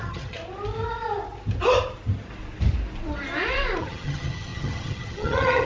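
A toddler's wordless vocalizing: drawn-out calls that slide up and down in pitch, a few times. A sharp knock comes a little over one and a half seconds in, with soft thumps around it.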